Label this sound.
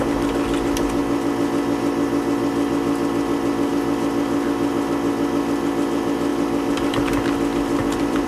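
hum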